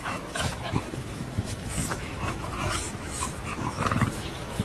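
Chow Chow dogs, one a young puppy, play-fighting: quick, irregular panting breaths mixed with short scuffles.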